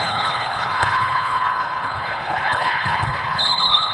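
Busy volleyball hall: many voices chattering across the courts, dull thuds of volleyballs being hit and bouncing on the court floor, and a short whistle near the end.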